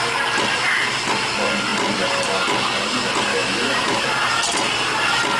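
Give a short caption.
DeLonghi Magnifica Rapid 3300 steam wand hissing into milk in a stainless steel pitcher as the milk is frothed.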